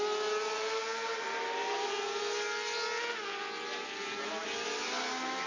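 Several 600cc supersport race motorcycles running at high revs together. Their engine notes climb steadily, with a brief dip in pitch about three and a half seconds in.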